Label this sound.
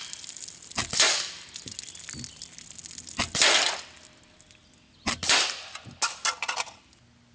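air rifle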